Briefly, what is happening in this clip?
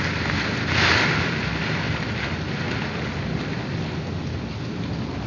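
Heavy rain pouring down steadily.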